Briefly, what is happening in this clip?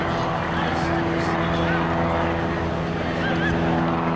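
A steady low mechanical hum runs throughout.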